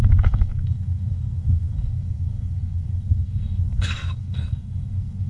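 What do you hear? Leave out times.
Car driving slowly, heard from inside the cabin: a steady low rumble of engine and tyres on the road, with occasional knocks and rattles.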